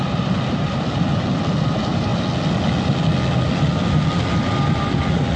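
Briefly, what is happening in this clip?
Claas Lexion 7700 combine harvester harvesting grain maize: its engine and threshing machinery run with a steady whine, loud and swelling as the machine passes close.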